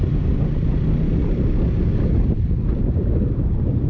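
Wind rushing over the camera microphone on a moving motorcycle, with the bike's engine running underneath as a steady low drone.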